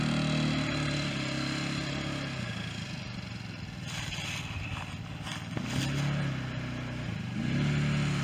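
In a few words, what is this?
ATV engine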